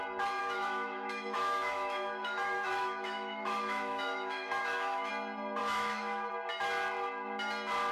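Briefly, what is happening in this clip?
Several swinging church bells pealing together, their clappers striking over one another in a continuous, uneven stream, each strike ringing on into the next.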